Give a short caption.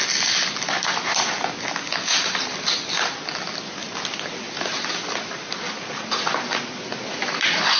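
Raspberry jelly packaging being opened and handled: the cardboard box and the paper packet inside crinkle and rustle in irregular bursts of sharp crackles.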